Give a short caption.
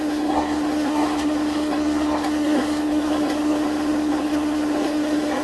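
Güde GMD 400 mini metal lathe running at steady speed with a continuous motor whine, on a power-fed threading pass with the carriage driven along the bed.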